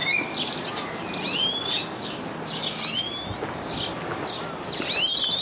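Small birds chirping and singing: a scatter of short whistled notes, many rising quickly, over a steady faint background hiss.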